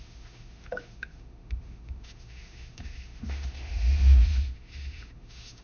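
A glass graduated cylinder of water being handled: light clicks about half a second in as the small CPVC plastic piece slides down against the glass, then the cylinder is tipped upright and set down on its plastic base with a dull knock and rubbing about three and a half to four and a half seconds in.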